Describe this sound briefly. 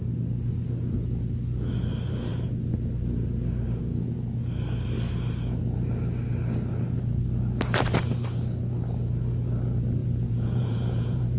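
Kitten purring steadily while being stroked.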